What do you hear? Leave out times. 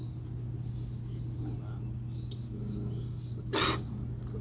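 A man coughing.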